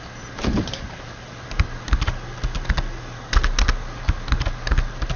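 Typing on a computer keyboard: a quiet run of irregular key clicks, sparse at first and busier from about two seconds in.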